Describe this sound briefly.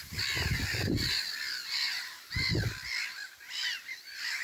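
Wild birds calling by a lake: a steady chatter of short, high chirping calls, which a listener may take for crow-like cawing, runs all through. Several low thumps are scattered among the calls.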